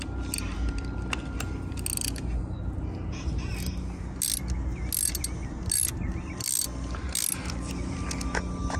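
Short bursts of rapid ratcheting clicks, about seven of them, most in the second half, over a faint steady low hum.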